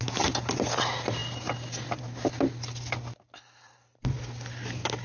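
Light clicks and knocks of engine-bay parts being handled by hand, over a steady low hum; the sound cuts out for under a second a little past the middle.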